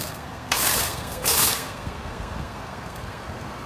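A metal shopping cart rolling over concrete with a steady low rumble. Two short bursts of hiss come about a second and one and a half seconds in.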